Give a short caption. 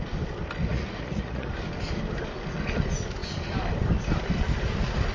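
Bicycle rolling along a concrete bridge deck, with wind buffeting the microphone as a fluttering low rumble.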